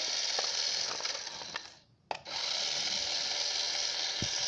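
Toy RC car's small electric motor running flat out while the car is stuck, with its throttle jammed on. It cuts out briefly about two seconds in, then starts again.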